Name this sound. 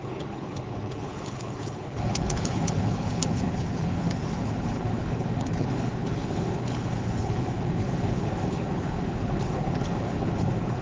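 car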